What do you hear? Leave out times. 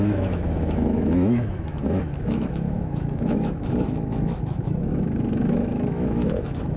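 Enduro dirt bike engine heard from on the bike, revving up and down as the throttle opens and closes.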